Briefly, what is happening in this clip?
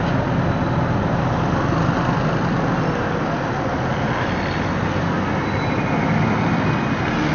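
Riding in town traffic on a Suzuki Smash motorcycle: its small engine runs under way with road and wind noise, and other vehicles are close around.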